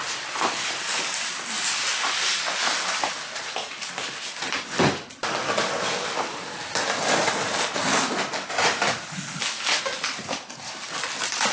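Unpacking a long cardboard shipping box by hand: plastic wrap crinkling and cardboard rustling and scraping, with many small clicks and one sharp knock about four and a half seconds in.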